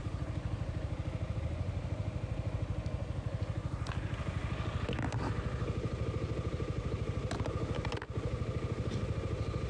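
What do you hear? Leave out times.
Yamaha motorcycle engine running steadily at an even, unchanging pitch.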